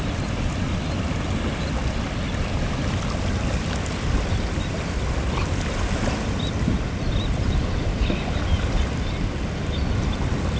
Unnamed Road, Gdańsk, Poland - Mewia Łacha 4
Mewia Łacha 4